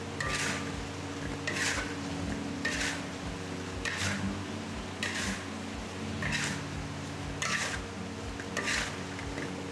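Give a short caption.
A long-handled utensil scraping around a large steel wok, stirring sweet potato doughnuts (kuih keria) to coat them in melted sugar.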